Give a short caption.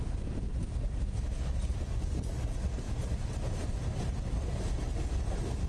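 Freight train cars rolling past at close range: a steady low rumble of steel wheels on rail, with some clatter from the wheels.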